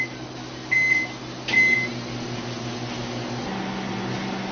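Microwave oven: three short high keypad beeps about a second apart as it is set, then the oven running with a steady hum.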